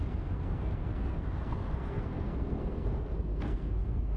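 Wind buffeting the camera's microphone, a loud steady low rumble.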